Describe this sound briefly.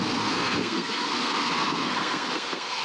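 Aircraft engine noise from an ATR 72-600 twin-turboprop airliner's engines and propellers on final approach.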